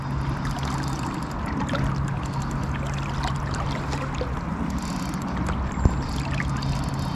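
Steady rush and trickle of shallow river current flowing past, with a constant low hum underneath and a single sharp click about five and a half seconds in.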